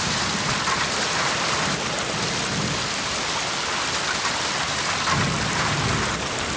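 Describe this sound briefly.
Steady rain-like hiss with low rumbles like distant thunder.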